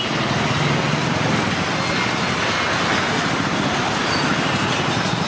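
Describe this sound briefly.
Steady road traffic noise, an even wash of passing vehicles.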